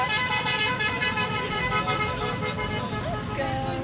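A horn sounding one long steady note that fades out about two and a half seconds in, over the hum of an urban park with people's voices.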